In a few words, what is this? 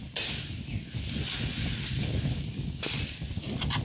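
fire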